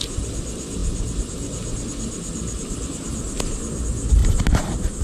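A steady, high-pitched chorus of insects trilling, with a few knocks a little past halfway through.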